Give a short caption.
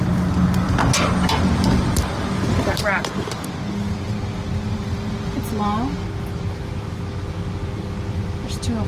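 Dumpster contents being handled and rummaged with a plastic reacher-grabber.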